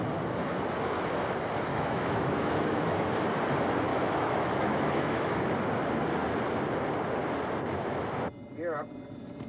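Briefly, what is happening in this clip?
Jet airliner engines at takeoff power.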